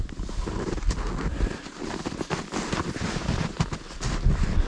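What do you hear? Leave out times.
Gusts of wind buffeting the microphone in three deep, loud swells, with scattered crunching footsteps and clicks over snow and rock between them.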